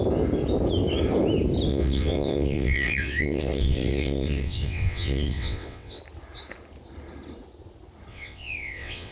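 Several small birds singing and chirping, with short high notes and quick gliding calls. A low rumbling rustle under them in the first half dies away about five and a half seconds in.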